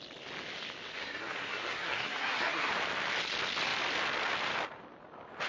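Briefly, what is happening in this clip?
Airflow of paragliding flight buffeting the microphone.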